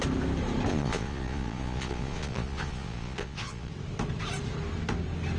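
Machete chopping the husk off a young green coconut to open it for drinking: a dozen or so sharp, separate chops, roughly one or two a second. A steady low hum lies beneath.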